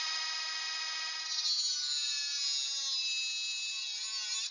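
Small high-speed grinder whining at full speed, then biting into the steel steering knuckle about one and a half seconds in, adding a harsh grinding hiss. Its pitch sags a little under the load as it notches the metal, and it cuts off suddenly near the end.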